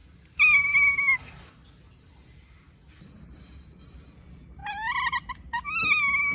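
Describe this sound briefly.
Domestic cats chirping and chattering at a crow they can see.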